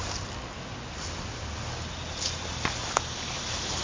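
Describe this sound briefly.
A steady, high-pitched insect trill over a faint low outdoor hum.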